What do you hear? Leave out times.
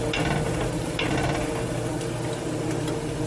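A spoon scraping and knocking as cooked vegan scrambled egg is scooped from a frying pan into a plastic bowl. The knocks are scattered.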